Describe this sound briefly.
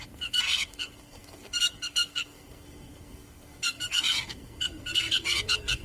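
Wild birds calling in the bush: bouts of dense, overlapping chattering calls.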